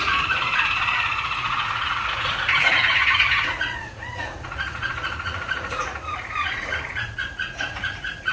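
Roller canaries singing: fast rolling trills and chirps, loudest about three seconds in, then breaking into shorter repeated phrases.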